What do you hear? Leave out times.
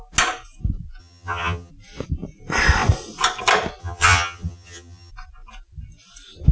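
Irregular metallic clinks and knocks of a 12 mm box wrench being fitted to and worked on a sway bar bracket bolt, some strikes ringing briefly.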